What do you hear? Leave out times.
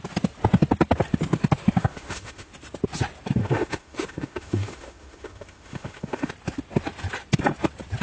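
Rapid scraping and knocking of sand being cleared by gloved hand and a wooden board from the rim of a board-lined pit in a sandy floor, in three quick spells of strokes.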